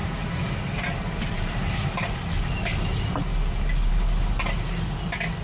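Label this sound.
wok frying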